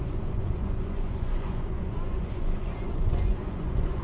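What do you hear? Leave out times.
Steady road noise and engine hum inside a moving car, heard from the cabin: a low rumble of tyres on tarmac at around 35 mph.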